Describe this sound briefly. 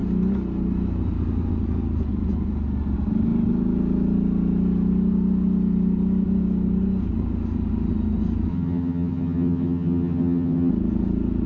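A 1000 cc V-twin ATV engine runs at low, shifting revs down a rough forest track. Its note steps up and down several times, with some clatter from the machine jolting over the uneven ground.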